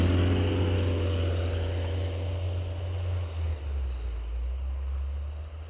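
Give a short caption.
Zenith 750 STOL light aircraft with a Viking 130 engine making a low pass.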